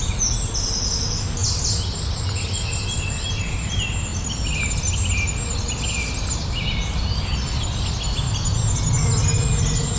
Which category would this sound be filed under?
Soundscapes > Nature